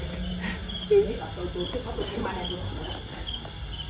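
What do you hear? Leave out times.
Crickets chirping steadily in an even, pulsing chorus over a low steady hum.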